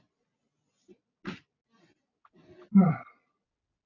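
A person breathing hard while holding a deep kneeling hip-flexor stretch: a sharp breath out about one and a half seconds in, then a loud voiced sigh about three seconds in.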